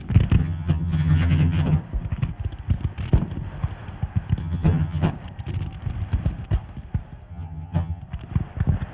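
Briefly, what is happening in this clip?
Black-powder rifle-muskets firing in a dense, irregular crackle of many shots, with men's voices among them.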